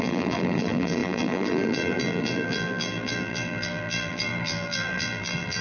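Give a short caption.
A train running.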